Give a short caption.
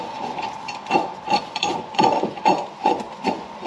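Uneven metal clinks and knocks as a Country Clipper mower blade, its bolt, washer and spacer are fitted by hand to the underside of the cutting deck.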